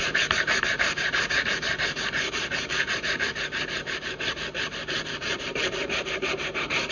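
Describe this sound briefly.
Coarse sandpaper wrapped around a bottle, rubbed in quick back-and-forth strokes along the edge of a solid wooden cutting board to round the edge over.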